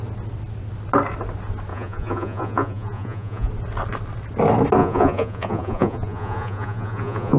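Scattered knocks and light clatter of objects being handled, the loudest a sharp knock about four and a half seconds in, over a low steady hum.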